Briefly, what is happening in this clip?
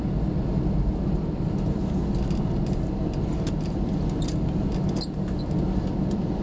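Steady low hum inside an Airbus A321 cabin, the jet engines and air system running evenly.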